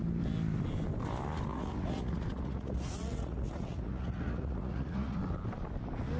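Dirt bike engines revving up and falling back again and again as they ride the motocross track, with wind rumbling on the microphone.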